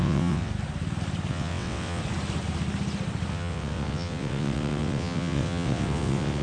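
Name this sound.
engine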